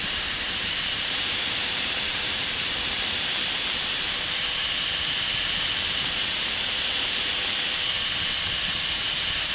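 Steady rushing hiss of airflow and engine noise in the open cockpit of a flexwing microlight trike climbing out after takeoff, with a faint steady tone running under it.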